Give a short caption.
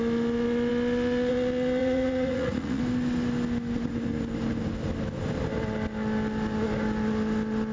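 Honda Hornet 600 inline-four engine running at high revs at highway speed, a steady high drone that climbs and eases slightly with the throttle, with wind rush over the helmet-mounted microphone.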